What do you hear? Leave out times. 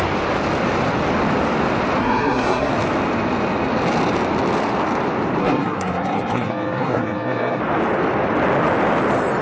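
Fighter jet flying a display pass overhead.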